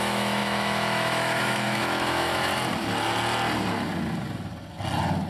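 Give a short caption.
A V8 engine in a Toyota Corolla is held at high revs through a smoky burnout with the rear tyres spinning.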